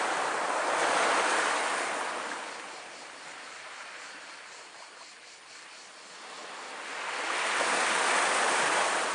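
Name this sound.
sea waves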